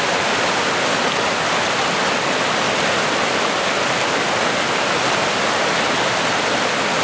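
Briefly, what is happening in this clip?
Swift, rain-swollen mountain stream rushing over granite boulders in small cascades, a steady loud rush of white water.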